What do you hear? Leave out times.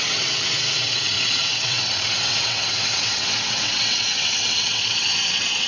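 Handheld electric circular saw running on a homemade sliding steel rail, cutting plywood with a steady, loud whine.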